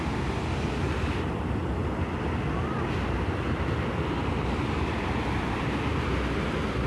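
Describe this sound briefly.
Water pouring over a low weir into a river pool: a steady, unbroken rush.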